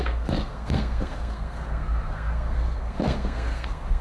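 Foot joints giving a few short, sharp clicks as the foot is pulled and adjusted by hand. The strongest comes just under a second in and another about three seconds in, over a steady low hum. The joint has been through trauma, so it gives no loud pop.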